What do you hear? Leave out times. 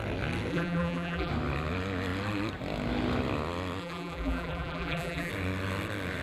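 Four-stroke 250 cc motocross bike engines racing, their revs rising and falling over and over as the riders accelerate, shift and back off through the turns.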